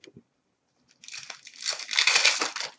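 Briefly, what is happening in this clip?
Upper Deck hockey card pack wrapper being torn open and crinkled by hand.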